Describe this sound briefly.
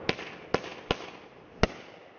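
500-gram firework cake (Winda B2 Bomber, 36 shots) firing.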